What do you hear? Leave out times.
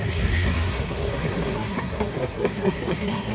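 Freight cars of a manifest train rolling past close by: a steady rumble of steel wheels on the rails, with rapid clicking as the wheels run over the track.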